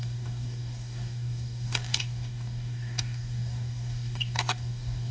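A few light metallic clicks and taps as hands handle the chain and fittings on a seized outboard bracket, over a steady low hum.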